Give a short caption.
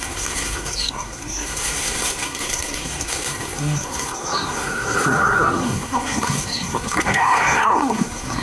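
Ten-day-old leopard cubs mewing.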